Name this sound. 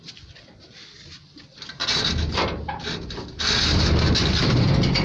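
metal door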